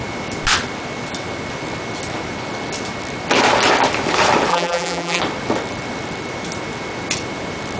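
Small clicks and rattles of BBs being pressed one at a time into an airsoft pistol magazine, its spring follower held down by hand. There is one sharp click about a second in, then two short bursts of clicking and rattling, one in the middle and one near the end.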